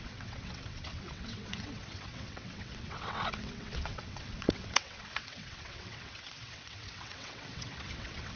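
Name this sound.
animal call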